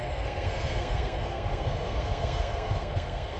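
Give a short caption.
Low, steady rumble of a diesel-hauled TasRail freight train running on along the line.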